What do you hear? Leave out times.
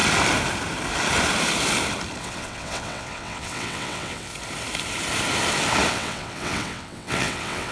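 Blue plastic tarp rustling and crackling as it is dragged and folded over a load of wild apples, in an uneven, continuous rustle with many sharp crackles.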